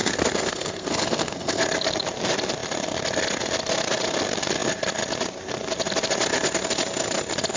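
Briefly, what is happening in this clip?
Ultrasonic doctor-cap making machine running, a continuous rattling clatter from its feed and cutting mechanism.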